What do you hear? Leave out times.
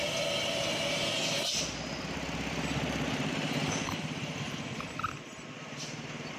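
Heavy diesel trucks running and moving slowly past, their engine noise swelling and fading.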